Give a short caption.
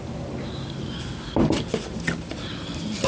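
Cornstarch canister being opened: an irregular run of sharp clicks and crackles as the plastic container is handled and its foil seal is peeled back.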